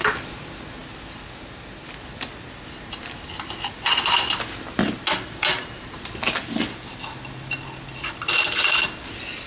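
Light metallic clicks and clinks of a T-handle hex key and small engine parts on an aluminium engine case. A few quiet seconds come first, then scattered taps, the loudest just before the end.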